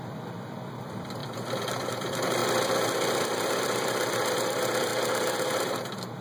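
Vintage Bernina Record 830 sewing machine stitching one of its built-in decorative patterns through cloth. It starts about one and a half seconds in, runs steadily, and stops about five and a half seconds in.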